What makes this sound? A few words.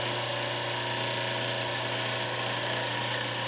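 machinery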